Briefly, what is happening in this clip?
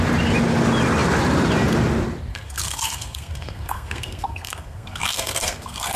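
Cereal being chewed loudly with a spoonful at a time, a run of irregular wet crunches that is a deafening racket.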